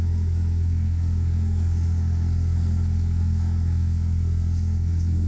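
Narrowboat engine running steadily under way: a loud, even, low hum.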